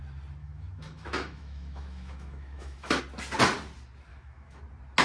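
Grille being pressed and seated into the front of a pickup truck: four sharp plastic clicks and clunks, the loudest a pair about three seconds in, over a steady low hum.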